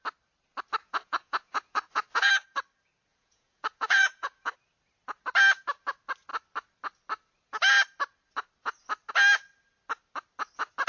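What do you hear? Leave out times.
Junglefowl hen calling: runs of quick short clucks, each ending in a louder, longer pitched call.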